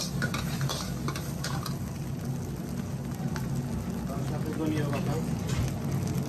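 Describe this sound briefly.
Metal spatula scraping and clattering against a wok as fried rice is stirred and tossed, with an irregular run of scrapes over the sizzle of the rice frying. A steady low hum runs underneath.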